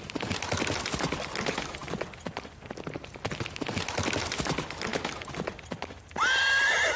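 Footsteps on grass: soft thuds in a steady walking rhythm. About five and a half seconds in, a loud, high, held tone with a slight wobble cuts in.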